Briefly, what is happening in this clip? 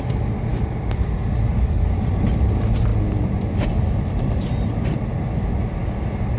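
Steady low rumble inside a moving car's cabin: tyres running over a snow-covered road, with the engine under it. A few faint ticks sound now and then.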